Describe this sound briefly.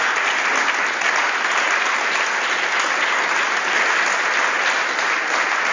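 A roomful of dancers applauding.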